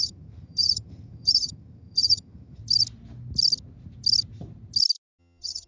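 Insect chirping, cricket-like: nine short, high chirps, about one every 0.7 seconds, over a faint low hum that stops about five seconds in.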